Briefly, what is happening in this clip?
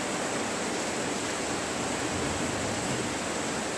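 Monsoon rain falling steadily: an even, unbroken rushing hiss with no thunder.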